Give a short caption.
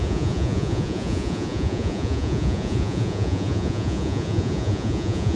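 Steady low rumble inside the passenger cabin of an Alstom Movia R151 MRT train.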